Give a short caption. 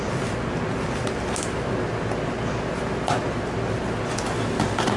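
Scissors cutting open a cardboard record mailer: scattered sharp snips and clicks.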